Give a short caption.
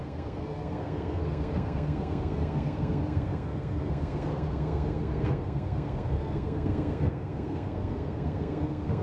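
CSX freight train of autorack cars rolling past close by: a steady loud rumble and rush of wheels on rail, with occasional clicks of wheels passing over rail joints.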